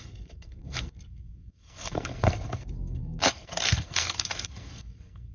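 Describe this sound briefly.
Close-up crackling, tearing and rustling of food being handled: flatbread being torn and a wrap pushed into a plastic cup of sauce.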